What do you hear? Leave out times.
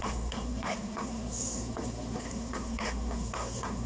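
Wooden spatula stirring chopped shallots and garlic in a little oil in a non-stick frying pan.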